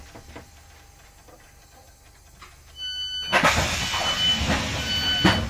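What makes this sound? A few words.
train doors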